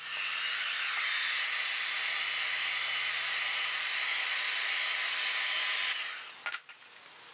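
Kobalt heat gun switched on and blowing a steady hiss of hot air onto a sheet of carbon fiber vinyl. It stops about six seconds in, followed by a sharp knock.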